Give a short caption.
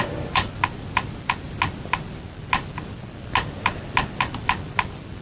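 About twenty faint, sharp clicks of remote-control buttons pressed in quick, uneven runs while skipping through video on a TV.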